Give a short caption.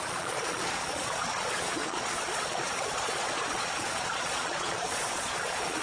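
Shallow forest stream flowing steadily over its bed.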